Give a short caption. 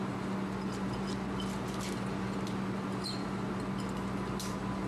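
Water at the boil in a large cooking pot as rice is tipped in, with a handful of light scattered clicks and pops over a steady low hum.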